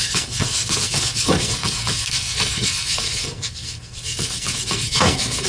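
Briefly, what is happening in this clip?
Cloth towel rubbed briskly back and forth over paper, a steady scratchy scuffing of many quick strokes as it smudges and blends crayon on the sheet.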